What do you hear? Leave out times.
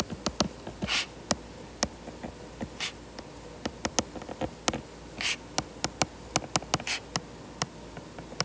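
Stylus tapping and sliding on an iPad's glass screen during handwriting: an irregular run of light clicks with a few short scratchy strokes.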